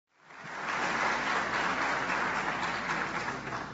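Audience applauding, fading in about half a second in and easing off slightly toward the end.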